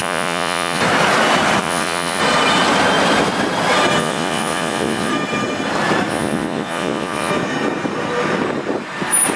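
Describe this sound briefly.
Tatra KT8D5.R.N2P articulated tram pulling away.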